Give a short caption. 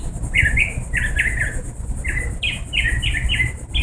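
Songbirds chirping and singing nonstop in quick runs of short notes, over a steady high hiss.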